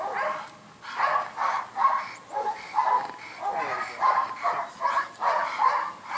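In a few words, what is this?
dog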